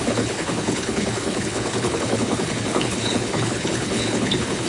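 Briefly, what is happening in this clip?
A wooden spinning wheel turning quietly, its flyer whirring softly as hand-drafted wool is spun and drawn onto the bobbin.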